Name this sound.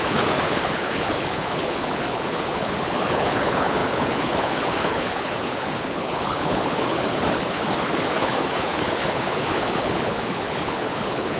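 ocean waves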